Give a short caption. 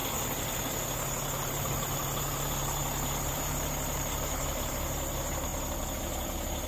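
Caterpillar C13 12.5-litre inline-six diesel engine of a Sterling L9500 dump truck idling steadily.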